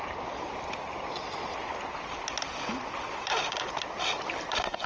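Steady rush of a high, fast creek current, with a run of splashes and sharp knocks in the second half, the loudest about four and a half seconds in, as a hooked rainbow trout is fought close on a fly line.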